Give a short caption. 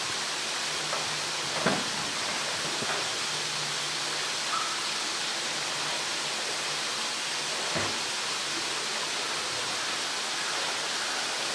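Steady rushing hiss of running water.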